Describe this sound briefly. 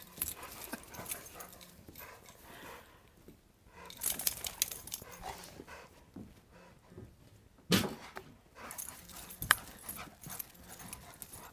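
Two dogs at rough play, barking and yipping now and then among irregular knocks and scuffles.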